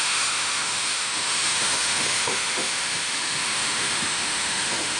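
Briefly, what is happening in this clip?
Sliced shallots, garlic and ginger sizzling in oil in a pan, stirred with a wooden spatula.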